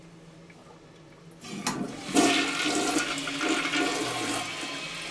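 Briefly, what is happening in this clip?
A toilet being flushed.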